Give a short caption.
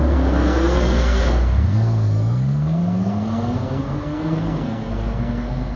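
SUV engines accelerating hard in turn: a low exhaust rumble.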